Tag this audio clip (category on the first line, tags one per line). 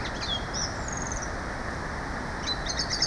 Soundscapes > Nature
weather-data
nature
artistic-intervention
Dendrophone
raspberry-pi
modified-soundscape
field-recording
sound-installation
soundscape
data-to-sound
alice-holt-forest
phenological-recording
natural-soundscape